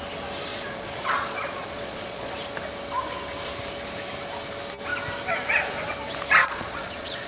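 Ducks calling: short, harsh calls, one about a second in and a quicker run in the second half, the loudest near the end, over a faint steady hum.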